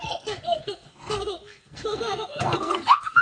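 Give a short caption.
Toddler laughing hard, in repeated short bursts.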